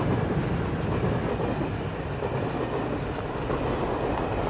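Train running on the rails, a steady, even noise throughout.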